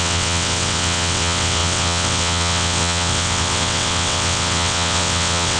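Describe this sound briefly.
Pratt & Whitney PW1100G turbofan being dry-cranked by its air starter, with no fuel and no ignition, to purge residual fuel, heard from the cockpit. A steady rushing noise carries a faint whine that rises slowly in pitch as the core spins up.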